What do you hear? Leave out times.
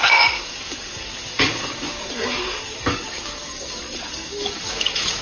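Dishes handled at a kitchen sink: a few short clinks and knocks of a ceramic bowl and plate.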